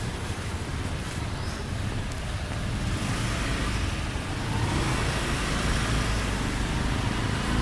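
Motorbike engine running steadily while riding along a street, with road and wind noise. It grows louder about halfway through.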